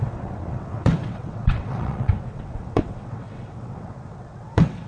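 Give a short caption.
Aerial firework shells bursting.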